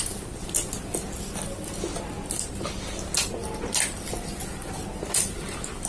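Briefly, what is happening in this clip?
Close-miked mouth sounds of someone eating mutton liver curry with roti: irregular wet lip smacks and sharp chewing clicks.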